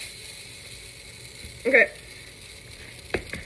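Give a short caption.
Pancake batter sizzling steadily in a hot frying pan.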